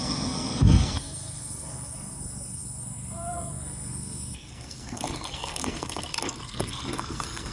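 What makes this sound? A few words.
camp stove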